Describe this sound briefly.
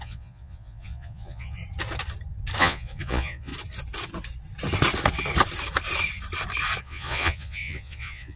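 Cardboard shipping box and the paper inside it being handled and shifted about: irregular rustling, scraping and light knocks.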